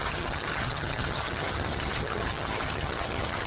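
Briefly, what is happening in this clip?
Hot sulphur spring water bubbling in a shallow pool, a steady rushing hiss.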